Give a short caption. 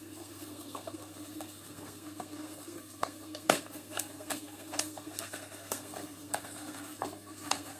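Clear plastic bottle being cut with a craft knife and handled.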